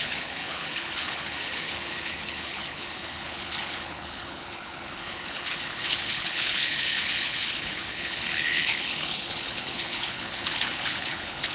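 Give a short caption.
Tractor-mounted flail hedge cutter working a hedge.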